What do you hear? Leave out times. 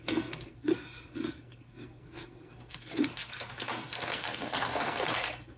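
A person biting and chewing a chocolate-creme Oreo cookie.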